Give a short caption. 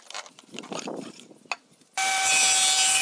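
A hollow-chisel mortiser chopping mortises into pallet pine. After a short pause, a jointer runs with a loud, steady whine while boards are pushed over its cutterhead.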